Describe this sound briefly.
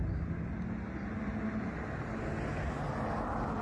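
Distant artillery shelling.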